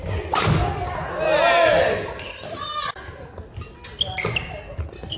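Doubles badminton rally in a large hall: sharp racket hits on the shuttlecock, the loudest about half a second in. Court shoes squeak on the wooden floor in a wavering squeal around one and a half seconds in.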